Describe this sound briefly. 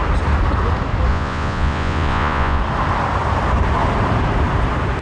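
Jet engines of an Airbus A380 with Rolls-Royce Trent 900 turbofans running at high power for the take-off roll: a loud, steady jet noise over a deep rumble.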